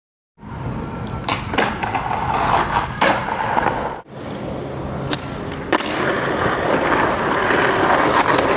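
Skateboard wheels rolling on concrete, with sharp clacks of the board striking the surface, heard in two takes with an abrupt cut about four seconds in. The rolling grows louder toward the end.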